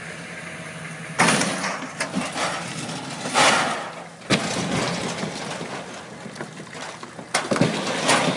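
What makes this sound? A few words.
boat crash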